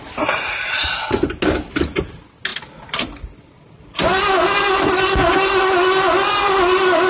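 A few clicks and knocks, then about halfway in the starter motor of a 1979 Ford F-150 cranks the engine for about five seconds with a steady whir and a slow, regular pulse, without the engine catching. The failed start points to a weak battery that needs replacing.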